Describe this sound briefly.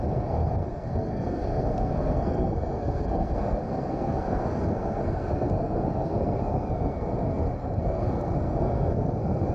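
Small motorcycle engine running steadily while riding through town traffic, with heavy wind rumble on the bike-mounted microphone and faint pitch glides as the engine speed shifts.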